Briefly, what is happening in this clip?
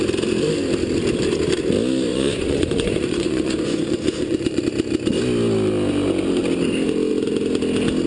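Dirt bike engine running as the bike is ridden along a wooded trail, its pitch rising and falling with the throttle.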